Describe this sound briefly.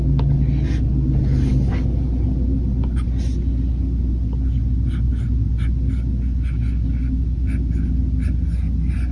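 Apple Pencil tip scratching and tapping on an iPad's glass screen while writing cursive, in short irregular strokes. A steady low hum runs underneath.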